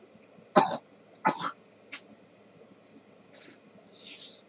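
A man coughing and gagging after a swig of apple cider vinegar: one loud throaty cough, several shorter coughs, then two breathy exhales near the end. The sour vinegar is burning his throat.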